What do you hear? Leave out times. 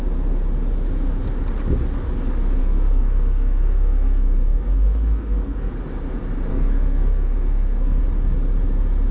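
Low rumble of a car driving, swelling and easing several times.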